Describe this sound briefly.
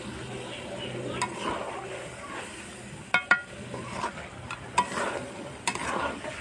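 A long metal spatula stirring and scraping pieces of desi chicken around a large karai, the meat sizzling in thick masala.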